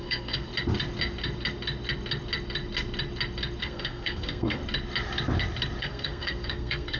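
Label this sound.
ticking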